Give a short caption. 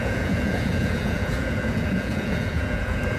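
Container wagons of a long freight train rolling past close by at speed: a steady heavy rumble of wheels on rail, with a constant high-pitched wheel squeal over it and a few brief hissing clatters.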